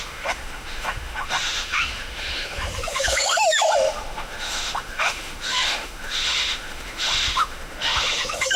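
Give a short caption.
A flock of Montezuma oropendolas at a nesting colony giving display calls.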